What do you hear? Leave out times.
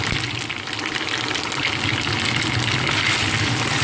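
Spaghetti with chicken and bell peppers sizzling in a nonstick wok as it is stirred, a steady frying hiss.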